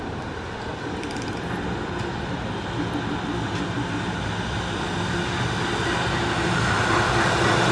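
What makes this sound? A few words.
tram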